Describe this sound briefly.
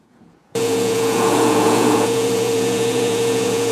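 Wilton belt grinder running with a steel heading tool being ground against the abrasive belt.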